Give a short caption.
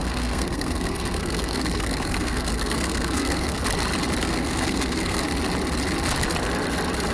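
Wheels of an unpowered gravity-racing cart rumbling on asphalt, with wind rushing over the cart-mounted microphone.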